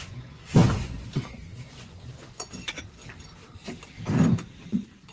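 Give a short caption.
Scattered knocks and clunks of metal parts and tools being handled at an open clutch bell housing.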